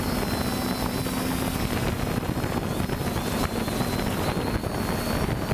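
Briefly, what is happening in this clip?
Multirotor drone's electric motors and propellers whining in flight, heard close up from the drone itself. The pitch wavers up and down repeatedly as the motor speeds change.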